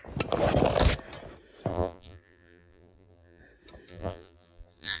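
Fumbling at an aluminium soda can's ring pull: a fingernail scrapes and clicks against the tab along with handling rustle, in a few short spells. A sharp click comes near the end.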